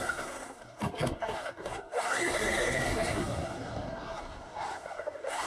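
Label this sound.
RC car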